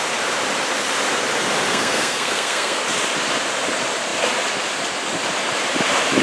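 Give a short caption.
Ocean surf from a big typhoon swell, waves breaking and washing over rocks, with wind buffeting the microphone.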